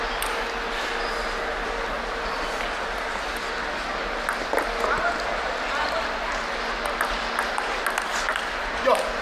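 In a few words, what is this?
table tennis ball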